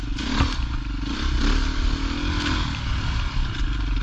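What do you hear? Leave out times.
Off-road rally motorcycle engine pulling along a dirt trail, revving up and down again and again as the rider works the throttle. A few sharp knocks from the bike or trail sound along the way.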